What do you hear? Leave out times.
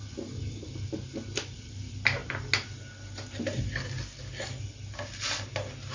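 Whole spices (cardamom, cinnamon stick, cloves and a bay leaf) sizzling faintly in hot sunflower oil in a nonstick kadai, with scattered small crackles and pops.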